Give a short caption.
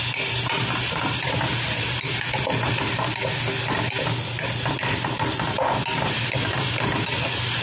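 Chicken pieces and chopped onion sizzling as they fry in a metal pot, stirred with a wooden spoon that scrapes and knocks against the pot over a steady low hum.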